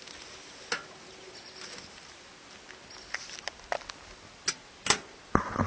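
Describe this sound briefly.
Handling noise from a hand gripping a 360 camera on a hand-held pole: scattered faint clicks and rubs.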